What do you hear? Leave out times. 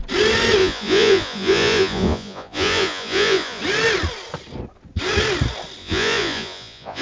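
Cordless drill-driver driving 45 mm self-tapping screws into the corners of a wooden beehive box, run in many short trigger bursts, the motor speeding up and slowing with each one. The first bursts are longer and evenly spaced.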